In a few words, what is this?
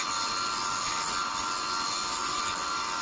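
wood lathe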